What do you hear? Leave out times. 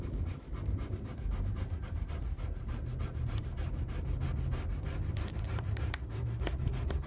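Rapid, even back-and-forth rubbing on the transfer tape of a vinyl side-stripe decal, pressing it down onto the car's door so no air bubbles are left behind it.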